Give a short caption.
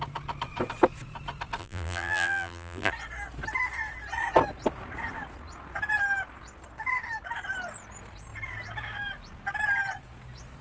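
Chickens clucking, with many short calls repeated throughout, and a few sharp knocks scattered among them.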